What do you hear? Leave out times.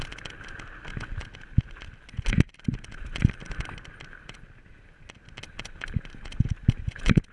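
Fat bike rolling fast down a gravel and dirt trail: tyres crunching over stones and the bike rattling, with irregular knocks as it hits bumps, over a steady high whir.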